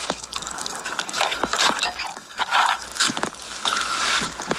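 A metal spatula scraping and clinking irregularly against a cooking pot while food is scooped out.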